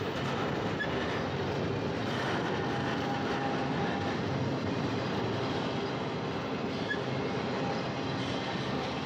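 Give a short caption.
Double-stack intermodal well cars of a freight train rolling past, a steady rumble and clatter of steel wheels on rail.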